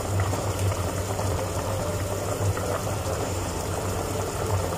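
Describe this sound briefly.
Beef broth with potatoes boiling in a stockpot on the stove: faint, steady bubbling, with a low steady hum underneath.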